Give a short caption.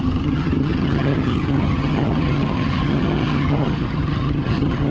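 Yamaha YZ450FX four-stroke single-cylinder dirt bike engine running hard under the rider, its revs rising and falling repeatedly with throttle and gear changes around a motocross track.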